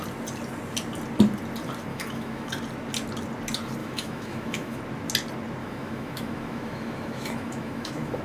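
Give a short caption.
Mukbang eating sounds: chewing and small clicks of chopsticks and dishes over a low steady hum.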